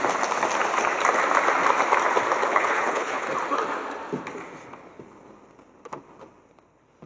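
Audience applauding, dying away about four and a half seconds in; a few faint knocks follow.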